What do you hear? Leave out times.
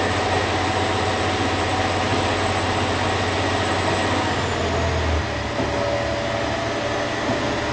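JR Shikoku 1000 series diesel railcar running, with a steady low engine hum and the rumble of the car on the track.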